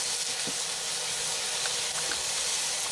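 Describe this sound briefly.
Leafy greens sizzling as they fry in a black iron wok over a wood fire, stirred with a wooden stick.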